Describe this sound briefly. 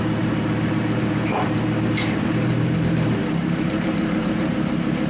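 2005 GMC Canyon's 3.5L inline-five running through a Magnaflow 3-inch dual cat-back exhaust.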